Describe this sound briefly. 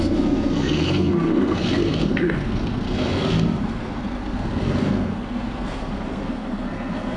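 Small cabin cruiser's engine running at a slow steady speed as the boat passes close by, a low drone.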